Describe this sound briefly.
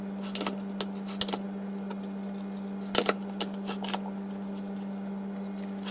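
Metal spoon clinking and scraping against a glass bowl as a chopped salad is stirred, in many irregular sharp clicks, over a steady low hum.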